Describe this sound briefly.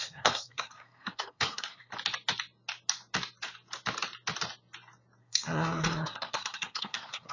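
Typing on a computer keyboard.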